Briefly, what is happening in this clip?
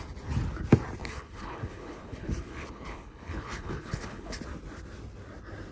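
Microfibre cloth rubbing and wiping over coated seat upholstery, buffing out a freshly dried ceramic coating. There is a low rustle throughout.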